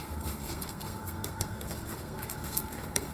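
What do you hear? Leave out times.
A utensil stirring shredded cabbage in a glass bowl, clinking and scraping against the glass in quick irregular taps.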